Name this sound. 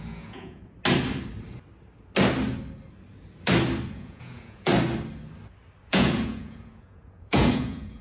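hammer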